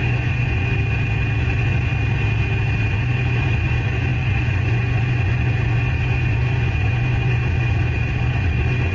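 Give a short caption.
McDonnell Douglas MD-88's rear-mounted Pratt & Whitney JT8D turbofans running at taxi power, heard from inside the cabin: a steady low drone with an even high-pitched whine over it.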